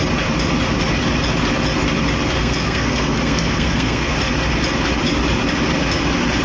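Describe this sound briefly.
Belt-driven atta chakki (flour mill) running on its electric motor while grinding grain: a loud, steady mechanical drone.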